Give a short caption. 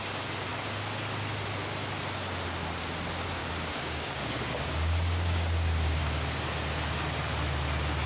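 Waterfall rushing steadily as twin ribbons of water pour down a rock face onto boulders.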